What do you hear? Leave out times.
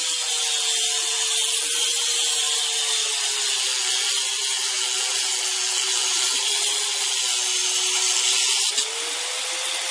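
Bench grinder running with a polycarbonate mirror sheet being ground against its wheel: a steady motor hum that sags in pitch as the plastic is pressed in and climbs back as it is eased off, under a harsh grinding hiss.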